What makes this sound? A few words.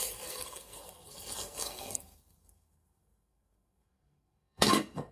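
pouring water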